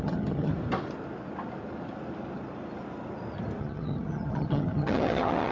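Low steady rumble of distant machinery with a few light clicks and knocks, the sharpest about half a second in. About four and a half seconds in it cuts abruptly to a louder, hissing background noise.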